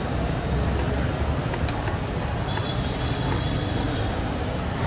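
Busy street-market background: a steady low rumble, with a few faint clinks and a thin high whistle for about a second and a half midway.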